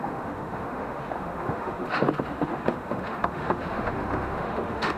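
Steady wind and water noise, with a run of sharp knocks and taps starting about two seconds in and lasting a few seconds.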